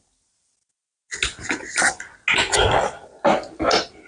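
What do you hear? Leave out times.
Close-up wet eating sounds of fufu swallowed with slimy ogbono soup: quick lip smacks and slurps in short clusters.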